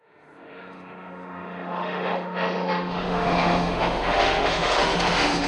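Supermarine Spitfire's Rolls-Royce Merlin V12 engine and propeller in a flypast, fading in and growing louder to a peak about three and a half seconds in, then dropping slightly in pitch as the aircraft passes.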